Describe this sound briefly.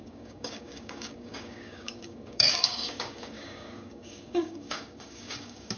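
A metal spoon clinking against a stainless steel mixing bowl of salad: scattered light clinks.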